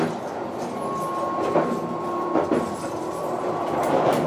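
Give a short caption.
Hankai Tramway 'Sakai Tram' running along the track, heard from inside the car: a steady rumble with wheels clicking over rail joints.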